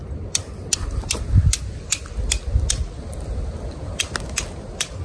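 Flint and steel: a steel striker scraped down hard against a piece of flint, seven quick sharp strikes, a short pause, then three more, throwing sparks onto char cloth laid over the flint's edge to catch an ember.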